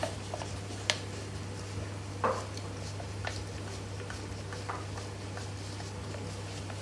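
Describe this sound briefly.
Dog licking yoghurt from a plastic cup: scattered wet licks and little taps of tongue and muzzle against the plastic.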